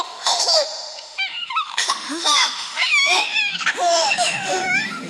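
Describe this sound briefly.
High-pitched laughter in quick bursts that swoop up and down in pitch.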